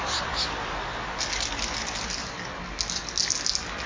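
Aerosol spray paint can in use: short hissing spray bursts at the start, then the can shaken twice, its mixing ball rattling fast, about one and a half seconds in and again around three seconds in.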